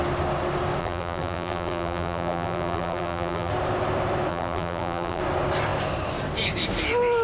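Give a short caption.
Converted school bus driving through a road tunnel, heard from inside the cabin: a steady drone of engine and road noise.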